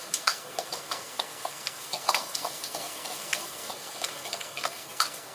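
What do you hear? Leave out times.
Metal ladle scraping and clanging against a wok during stir-frying over a high gas flame, with food sizzling in the pan. Frequent sharp ladle strikes come over a steady hiss.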